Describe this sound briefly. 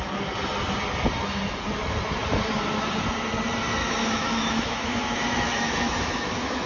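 LNER Class 801 Azuma electric train pulling out and gathering speed past the platform. Its motor whine rises slowly in pitch over a steady rumble, with scattered sharp clicks from the wheels over rail joints.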